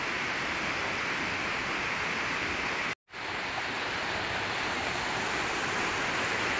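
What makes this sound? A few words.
water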